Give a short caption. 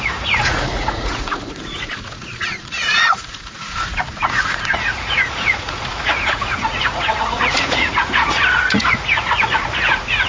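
A flock of Cornish cross meat chickens clucking and peeping without pause. A few sharp knocks come from the wooden chicken tractor's lid and frame being handled.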